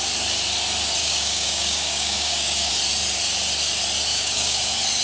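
Self-service car wash pressure wand spraying shampoo onto a car: a steady hiss, with a low steady hum beneath.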